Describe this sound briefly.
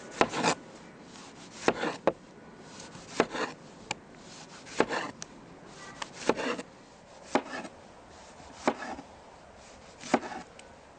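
Chef's knife slicing tomatoes on a wooden cutting board.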